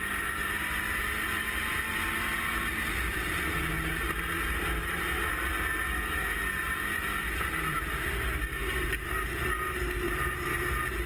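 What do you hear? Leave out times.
Westfield race car's engine pulling hard, heard from the open cockpit, its pitch climbing through each gear and dropping back at every upshift, again and again, with a constant rush of noise underneath.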